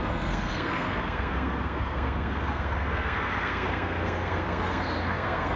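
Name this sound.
ambience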